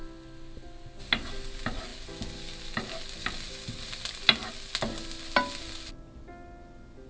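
Diced onion sizzling in oil in a nonstick frying pan while a wooden spoon stirs it, scraping and tapping against the pan several times. The sizzle comes in about half a second in and stops abruptly a little over a second before the end.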